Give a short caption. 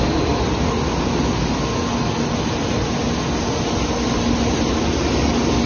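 Tokaido Shinkansen train rolling along the platform as it comes to a stop: a steady rush of wheels and air with a low hum.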